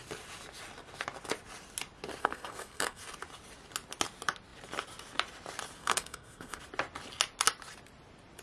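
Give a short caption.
Stickers peeled from their backing sheet and pressed onto planner pages: a run of irregular paper rustles, crinkles and small sharp clicks.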